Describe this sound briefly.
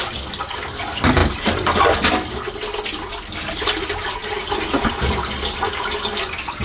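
Tap water running into a stainless steel sink while dishes are washed, with dishes and bowls knocking and clattering against each other and the sink.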